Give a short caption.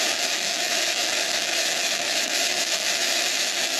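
Hynade MTS155 FX flux-core wire welder's arc crackling and hissing, spitting spatter, in two runs.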